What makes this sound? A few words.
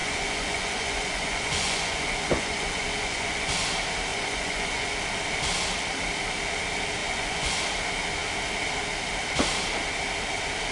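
train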